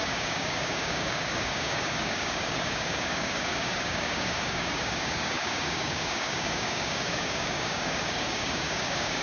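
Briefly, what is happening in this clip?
Water from a man-made cascade falling over tiered rock ledges and splashing into a pool, a steady rushing.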